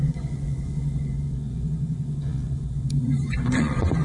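Low, steady rumble of a tracked military vehicle's engine in the street, with a sudden louder burst of noise just before the end.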